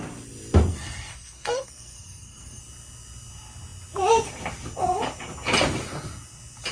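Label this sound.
washing machine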